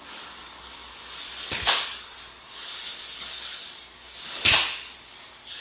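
Two sharp snaps about three seconds apart from a barefoot karateka in a gi moving through a kata, over a faint low hum.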